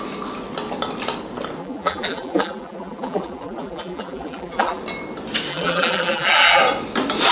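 Ice cubes clinking against a large stemmed glass as a drinking straw stirs them: a scattering of small, irregular clicks. Near the end come two louder breathy rushes.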